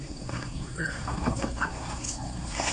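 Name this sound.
water splash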